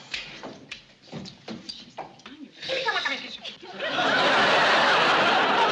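Studio audience laughing: a few scattered chuckles, then a loud swell of crowd laughter about four seconds in.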